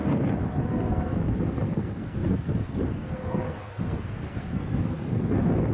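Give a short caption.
Diesel freight locomotive working under load, a steady low rumble heard from afar, with wind buffeting the microphone.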